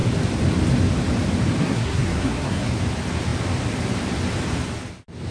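Heavy thunderstorm downpour: a steady, deep rushing noise that cuts out for a split second near the end.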